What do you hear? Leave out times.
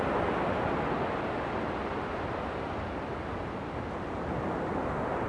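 Ocean waves washing up a beach.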